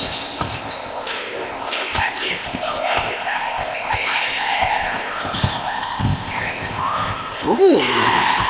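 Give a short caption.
A basketball being dribbled on a hardwood gym floor, with sharp bounces echoing in a large hall.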